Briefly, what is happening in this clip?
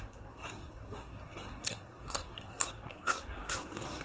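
A person chewing and biting crunchy food close to the microphone: papaya salad and crisp raw vegetables. There are irregular sharp crunches, a dozen or so, between quieter chewing.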